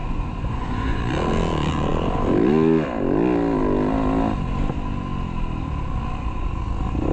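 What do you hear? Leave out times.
Motocross dirt bike engines revving hard and falling back again and again as the bikes accelerate and shift, more than one engine heard at times.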